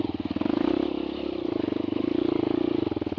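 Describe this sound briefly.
Honda CRF150 dirt bike's single-cylinder four-stroke engine running steadily, with even exhaust beats.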